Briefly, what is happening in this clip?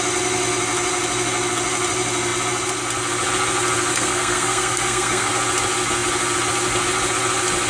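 Electric tilt-head stand mixer running steadily at one speed, its beater turning a stiff, crumbly flour-and-butter dough in a glass bowl.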